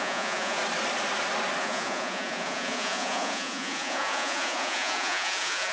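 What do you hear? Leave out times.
Masten Xombie VTVL rocket's liquid-fuel engine firing as the vehicle lifts off and hovers.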